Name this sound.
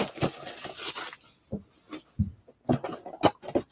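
card packs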